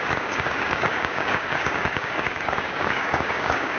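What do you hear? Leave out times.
Audience applauding.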